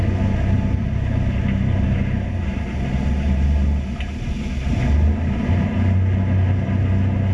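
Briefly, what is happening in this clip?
An engine running steadily with a low hum.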